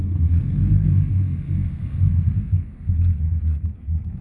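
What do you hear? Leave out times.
Wind buffeting the microphone of a GoPro Hero HD 2 carried on a stunt kite in flight.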